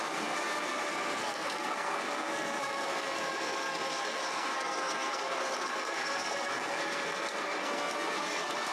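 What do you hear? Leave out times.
A 7.5-inch gauge ride-on box cab locomotive running along its track.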